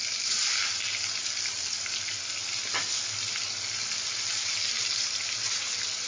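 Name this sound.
frying food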